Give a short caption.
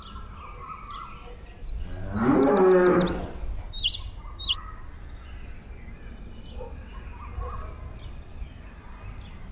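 Birds chirping in short, scattered calls.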